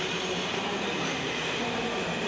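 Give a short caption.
Washington Metro subway train running into an underground station platform, a continuous loud rumble of wheels on rail.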